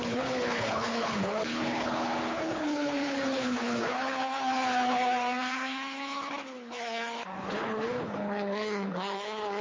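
Hill-climb race car engines at high revs, the pitch rising and falling as the driver works the throttle and gears. About seven seconds in the sound breaks off briefly, and a second car, a Ford Escort Mk2 rally car, takes over.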